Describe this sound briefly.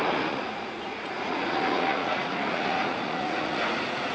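Jet airliner engines passing.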